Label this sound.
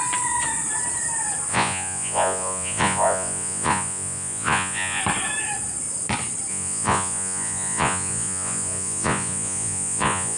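basketball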